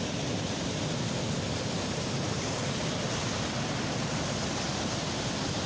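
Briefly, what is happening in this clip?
Fast mountain stream rushing white over rocks and down a small waterfall.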